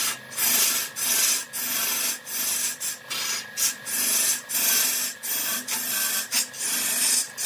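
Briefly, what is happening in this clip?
Woodturning on a lathe: a turning tool scraping against the spinning wood in many short passes with brief gaps between them.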